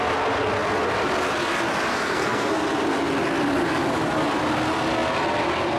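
A pack of dirt-track race trucks at racing speed: several engines running hard at once, their overlapping notes drifting up and down in pitch as the trucks go through the turn.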